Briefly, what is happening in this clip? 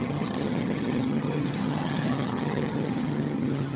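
A steady engine drone whose pitch wavers slightly, over a constant hiss.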